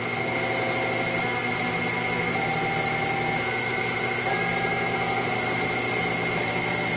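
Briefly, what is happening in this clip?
Sherline CNC mill running steadily as an end mill cuts a Delrin bar on the rotary fourth-axis table, with a constant high whine throughout.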